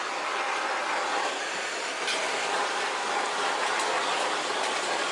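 Handheld canister gas torch burning with a steady flame hiss as it is swept over wet acrylic paint to pop air bubbles, with wind blowing on the microphone and a few sharp clicks.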